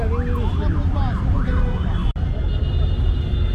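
A vehicle siren yelping, its pitch sweeping rapidly up and down about three times a second, over a steady low rumble of street traffic. The siren stops abruptly a little past halfway, leaving the traffic rumble.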